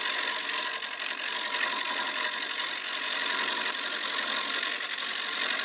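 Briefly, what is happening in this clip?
Turning chisel cutting a spinning wooden cylinder on a wood lathe: a steady rasping hiss from the cut.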